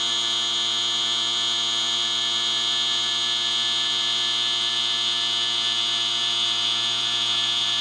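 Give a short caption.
HVAC-style electric rotary-vane vacuum pump running steadily with an even, high-pitched hum as it evacuates a sealed pressure-canner vacuum chamber.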